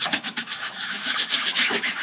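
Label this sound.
scribbling on paper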